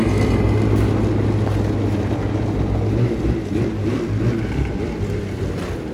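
Snowmobile engine running as the sled drives off across packed snow, a steady low engine note that grows gradually fainter as it moves away.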